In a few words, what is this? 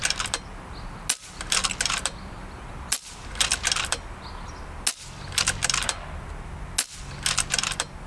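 air rifle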